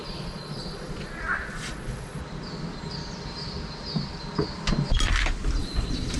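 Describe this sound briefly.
Small birds singing: a run of short, evenly repeated high chirps.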